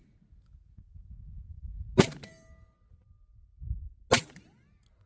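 Beretta 1301 Tactical 12-gauge semi-automatic shotgun fired twice, about two seconds apart, each a sharp crack. A brief ringing tone follows the first shot.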